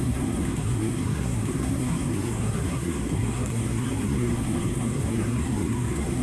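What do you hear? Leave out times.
Steady engine and airflow noise inside an airliner cabin during descent, a deep even rush with a faint high whine above it.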